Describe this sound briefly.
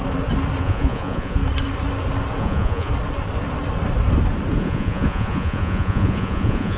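Outdoor noise dominated by a steady low rumble.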